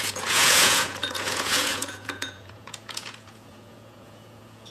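Crisp toasted bread cubes sliding off baking paper and clattering into a ceramic bowl. There is a loud rush of tumbling pieces in the first second or so, then scattered clicks as the last cubes settle, dying out about three seconds in.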